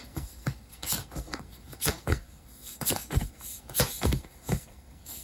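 Tarot cards being drawn from the deck and laid down on a cloth-covered table: faint, irregular taps and slides of card on card and card on fabric.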